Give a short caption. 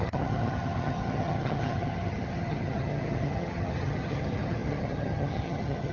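Diesel locomotive running steadily, a low even engine hum mixed with the noise of the train moving along the track.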